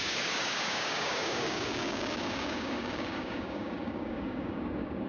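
Liquid-oxygen and ethanol rocket engine of the Stiga sounding rocket climbing away just after liftoff: a loud, continuous rushing noise whose high hiss thins out over the last second or two as the rocket recedes.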